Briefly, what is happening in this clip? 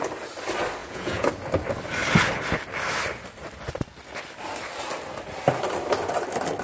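Irregular rustling and scuffing with scattered sharp clicks: a person shifting about on the floor under a vehicle and handling the phone that is filming.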